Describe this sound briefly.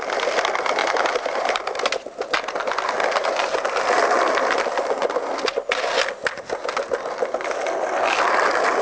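Skateboard wheels rolling on concrete, with the rumble swelling and fading as the board passes close, and a few sharp clacks of the board hitting the ground along the way.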